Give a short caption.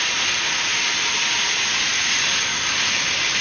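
Hornby OO-gauge 0-4-0 tank engine model pulling a wagon and coach around an oval of track. Its small electric motor and wheels on the rails make a steady whirring hiss that gradually gets quieter as the controller is turned down from full speed.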